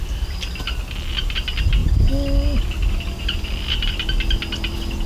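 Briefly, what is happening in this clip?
Field ambience: repeated short, high-pitched chirps from insects and birds, with wind rumbling on the microphone and scattered light clicks.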